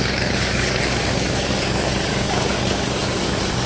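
Boat engine running steadily on the river, a continuous low hum with no change in speed.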